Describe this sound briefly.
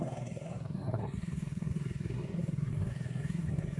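Small boat engine running steadily with a fast, even beat.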